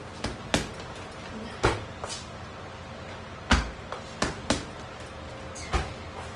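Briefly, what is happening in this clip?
Gloved strikes landing on an Everlast heavy bag.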